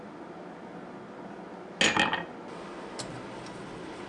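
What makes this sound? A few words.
hammer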